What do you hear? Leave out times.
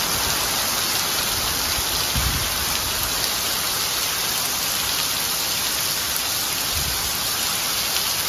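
Heavy downpour hissing steadily as it splashes onto flooded pavement, with a few short low rumbles scattered through it.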